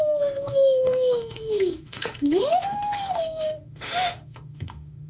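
Water sloshing and splashing in a sink as a toy dinosaur is swished through it. Over this run two long sliding tones: one falling slowly over about two seconds, then one that rises and falls.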